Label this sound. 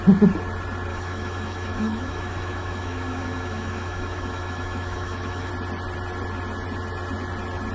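hum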